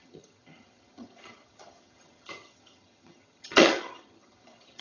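Soft gulps as soda is chugged from a plastic Sprite bottle, then one loud knock about three and a half seconds in as the bottle is set down hard on the table.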